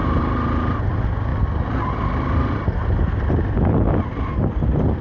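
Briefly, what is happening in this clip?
Motorcycle engine running while riding, heard from on the bike.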